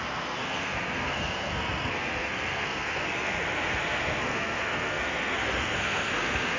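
Steady rush of water pouring over the concrete weir steps of a dam spillway into the pools below, with wind rumbling on the microphone.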